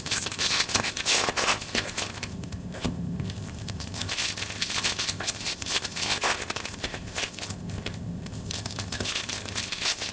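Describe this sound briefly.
Packaging being crinkled and torn by hand as trading card packs are opened, in irregular bursts with scattered sharp clicks.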